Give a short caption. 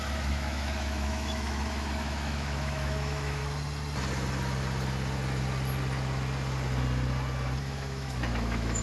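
Bulldozer diesel engine running steadily under work.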